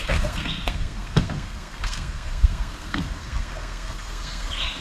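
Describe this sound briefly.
Bamboo raft moving along a river: water lapping and splashing against the raft with irregular knocks, over a low rumble.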